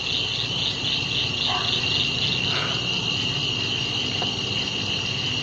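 Crickets chirping in a steady, pulsing chorus over a faint low background hiss.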